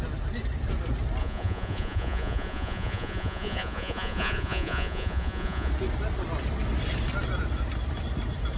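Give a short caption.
Engine and road noise of a moving vehicle heard from inside its cabin: a steady low rumble.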